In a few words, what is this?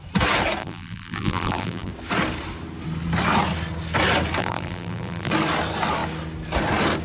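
hoe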